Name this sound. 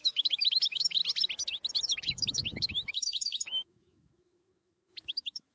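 finch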